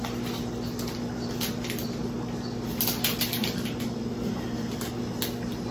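Seasoning being sprinkled from a small packet onto raw chicken breasts on a cutting board: short crisp ticks and rustles, most of them about two and a half to three and a half seconds in, over a steady low hum.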